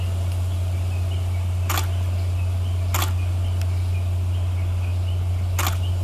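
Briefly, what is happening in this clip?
Four sharp camera shutter clicks at uneven intervals over a steady low hum.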